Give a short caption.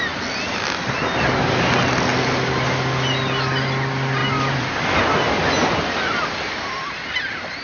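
Steady rushing ambience like wind and surf.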